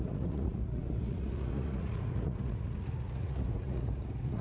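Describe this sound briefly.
TVS Jupiter scooter engine running on the move, under heavy wind noise on the microphone.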